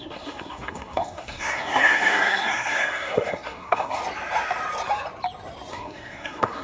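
Gamecocks crowing and clucking; one long crow about one and a half seconds in is the loudest sound. Short clicks and scrapes of a knife blade pushing diced carrots off a wooden cutting board into a plastic bowl come and go.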